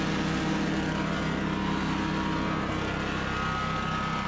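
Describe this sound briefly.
Grass chopper driven by a small 7 hp engine, running steadily while grass stalks are fed through its blades and chopped.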